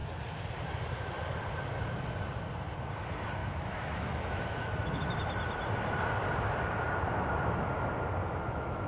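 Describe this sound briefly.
Airbus A330-303 with GE CF6-80E1A3 turbofans landing. A high fan whine slowly falls in pitch as the jet nears and passes.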